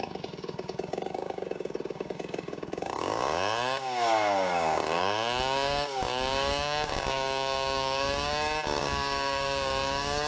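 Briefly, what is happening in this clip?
Chainsaw ripping lengthwise along a log in freehand milling, running steadily at full throttle under load.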